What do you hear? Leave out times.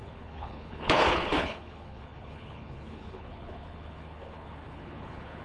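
A steady low engine hum.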